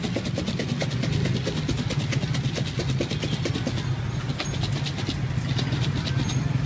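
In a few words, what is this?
traffic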